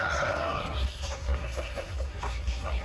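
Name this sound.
rooster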